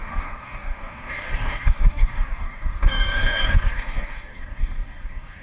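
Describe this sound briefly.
Wind buffeting and rumbling on the microphone of a camera riding along on a moving bicycle, with road and traffic noise and frequent thumps from bumps.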